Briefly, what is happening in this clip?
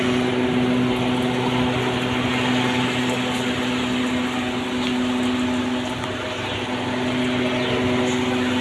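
A motor running with a steady hum of several constant tones, over an even rushing noise.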